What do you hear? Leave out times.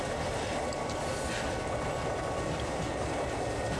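EMD GP9 diesel-electric locomotive rolling slowly past at close range.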